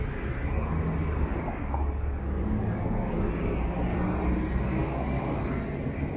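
City street traffic: road vehicles running and passing, a steady low rumble.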